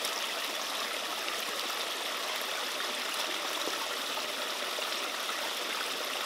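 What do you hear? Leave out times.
Small rocky stream running and trickling over stones: a faint, steady water sound.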